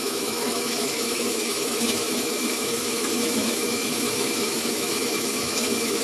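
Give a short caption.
Kitchen tap running steadily into a stainless-steel sink as things are rinsed under the stream.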